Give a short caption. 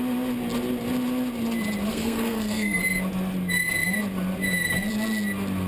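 Citroën C2 R2 rally car's 1.6-litre four-cylinder engine heard from inside the cabin, revving hard through the gears: the pitch climbs, drops sharply at each gear change and climbs again.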